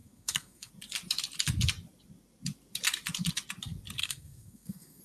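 Typing on a computer keyboard: quick runs of keystrokes in short bursts with brief pauses between them.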